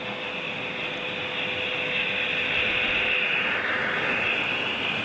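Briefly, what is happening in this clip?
HO-scale model trains running.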